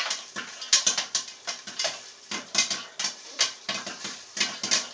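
Popcorn kernels popping in a covered pot on the stove: irregular sharp pops, several a second, a batch still cooking.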